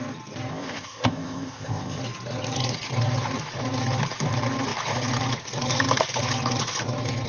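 Washing machine running, its motor giving a low hum that pulses evenly about twice a second, with faint splashing of water and detergent pouring into the sudsy drum.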